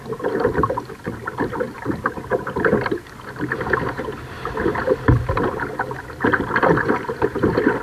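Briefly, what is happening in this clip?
Kayak being paddled: paddle strokes splashing in the water, with many irregular small knocks and clicks.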